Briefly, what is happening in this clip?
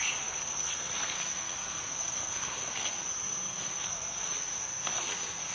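Steady high-pitched drone of forest insects.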